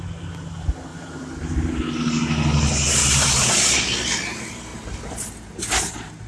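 A car passing close by on the road, its engine and tyre noise swelling to a peak about three and a half seconds in and then fading away.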